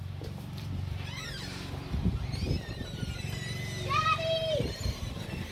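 A low, steady motor hum, with faint voices over it.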